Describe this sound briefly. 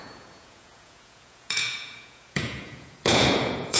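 Hand hammer striking a metal piece.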